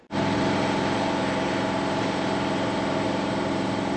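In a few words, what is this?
farm machinery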